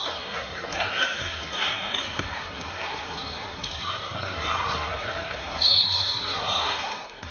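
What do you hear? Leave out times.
Echoing basketball gym: players and spectators shouting and talking over one another, with a basketball bouncing on the hardwood floor.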